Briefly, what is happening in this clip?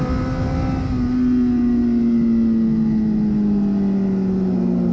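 Honda CBR600RR sport bike's inline-four engine running hard on a race track, its note climbing and dropping in pitch in long sweeps as the rider accelerates and backs off through corners.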